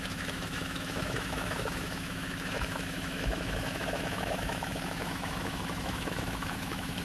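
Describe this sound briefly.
Concrete mixer truck's engine running steadily while it discharges concrete down its chute into a post hole.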